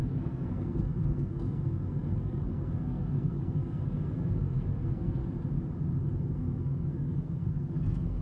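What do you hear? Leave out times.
Steady low rumble of a car's engine and tyres on the road, heard from inside the cabin while driving.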